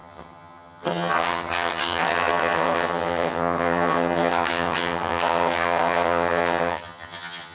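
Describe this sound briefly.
Skateboard wheels rolling loudly over rough pavement.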